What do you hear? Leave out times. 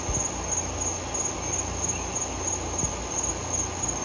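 Crickets chirping in a steady, evenly pulsing high trill.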